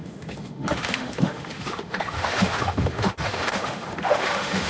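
Water sloshing against a boat's hull.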